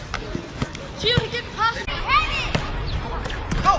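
Young players' high-pitched shouts and calls on a soccer field, mixed with a few sharp thuds of the ball being kicked.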